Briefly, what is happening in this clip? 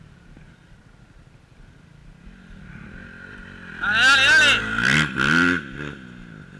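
Dirt bike engine idling steadily close by, while another motocross bike's engine runs and revs out on the track.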